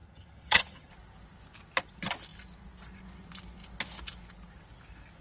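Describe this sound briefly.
Someone eating a wrapped burrito: biting and chewing, with a few sharp crinkles of the paper wrapper.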